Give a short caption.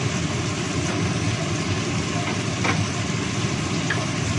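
Kitchen cooker-hood extractor fan running with a steady drone, over shallots, garlic and chilli sizzling in oil in a nonstick wok. A wooden spatula clicks against the pan now and then as the frying is stirred.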